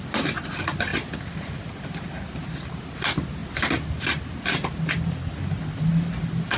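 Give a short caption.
Tarot deck being shuffled by hand.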